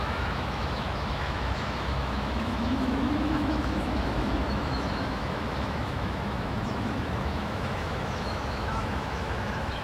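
Steady outdoor city ambience: a wash of distant traffic noise, with a few faint bird chirps.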